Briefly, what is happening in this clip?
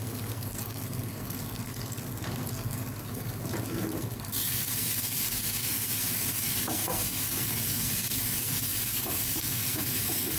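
A few knocks of a wooden spoon against a stainless steel pot while fat heats.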